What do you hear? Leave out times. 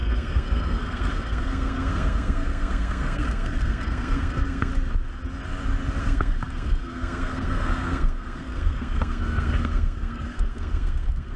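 Beta 300RR two-stroke dirt bike engine being ridden on a trail, revving up and down.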